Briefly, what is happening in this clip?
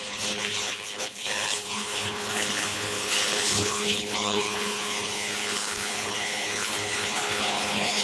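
3000 W continuous fiber laser cleaning machine blasting paint and rust off a steel tool.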